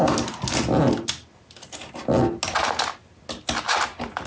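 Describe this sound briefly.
Plastic rub-on transfer sheet rustling and scratching under fingers as it is pressed, rubbed and handled against a painted wooden bench, in irregular strokes with short pauses.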